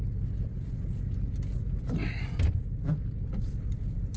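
Dodge Ram pickup's engine idling with a steady low rumble, heard from inside the cab, on a truck that has been stalling with crankshaft position sensor codes stored. A single sharp knock sounds a little under two and a half seconds in.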